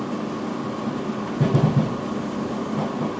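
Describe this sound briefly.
Steady running noise of an electric train heard inside the driver's cab, with a constant hum.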